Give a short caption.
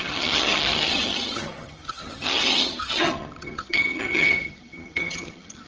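A braided steel lift cable being pulled and worked at the top of a steel lift post.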